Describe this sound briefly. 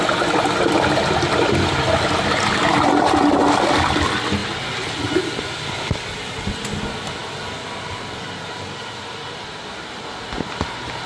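American Standard open-rim tank toilet flushing.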